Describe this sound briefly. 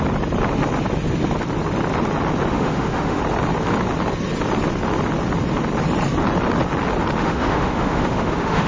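Motorcycle engine running while riding along a road, with wind rushing over the microphone.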